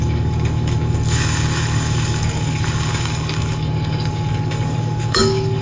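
Stand mixer with a wire whisk in a stainless steel bowl of whipped mixture, giving a steady low hum with a soft hiss for a couple of seconds. About five seconds in comes a single sharp metallic clink that rings briefly.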